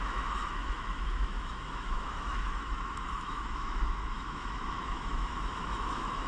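Wind buffeting the microphone as a fluctuating low rumble, over the steady wash of ocean surf breaking on the beach.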